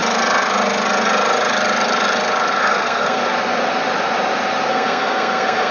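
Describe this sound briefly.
Bridgeport milling machine with a carbide cutter in the spindle, running steadily through a light skimming pass on a steel crosshead. It gives a continuous motor hum with a high whine over it.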